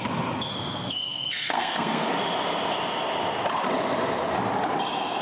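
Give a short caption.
Racquetball rally in an enclosed court: a series of sharp, echoing ball impacts as the ball is bounced, served and driven off racquets and walls, with a few short high squeaks.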